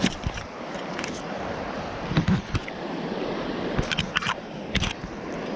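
Scattered clicks, taps and a few dull knocks as a yellow rope stringer holding a caught striped bass is handled against a metal pipe railing, over a steady rush of wind and moving aqueduct water.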